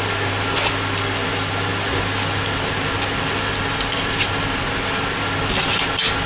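Thin 3D-printer wires being pulled through a frame hole by hand, with faint scrapes and ticks and one sharp click about five and a half seconds in, over a steady low hum.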